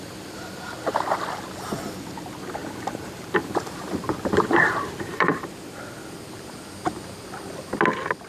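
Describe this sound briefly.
Scattered water splashes and sharp knocks as a hooked redfish is fought and handled at the side of a fishing kayak.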